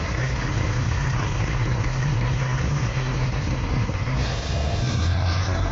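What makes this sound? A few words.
engine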